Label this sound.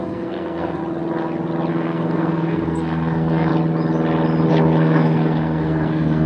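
engine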